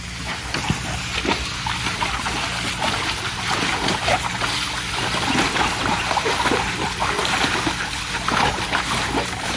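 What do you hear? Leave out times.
Water spraying steadily from a garden hose nozzle into a shallow plastic paddling pool, with a dog splashing through the water.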